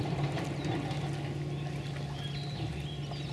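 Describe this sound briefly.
Running water trickling and pouring steadily, with scattered faint bird chirps.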